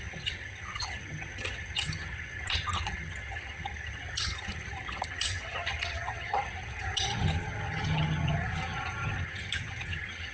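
Close-up chewing of wood larvae and rice: scattered crisp crunches and wet mouth clicks, with a low hum for about two seconds past the middle.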